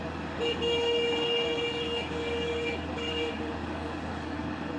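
Amphibious excavator's diesel engine running steadily. Over it, a loud steady tone starts about half a second in and holds for over a second and a half, then sounds twice more, briefly.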